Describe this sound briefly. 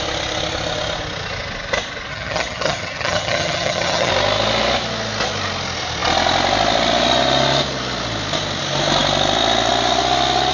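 Marshall 804 4WD tractor's diesel engine running as the tractor is driven, its revs rising and falling in repeated swells.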